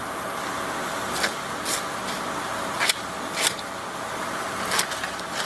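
A steady mechanical background noise, like a running engine, with about five sharp clacks of hard plastic scrap knocking together as a stuffed sack of waste plastic is handled.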